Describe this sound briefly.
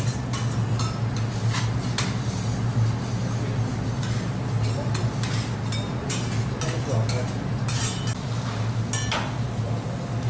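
Metal teppanyaki spatulas clinking and scraping on a steel griddle plate: many sharp, irregular clicks and clinks over a steady low hum.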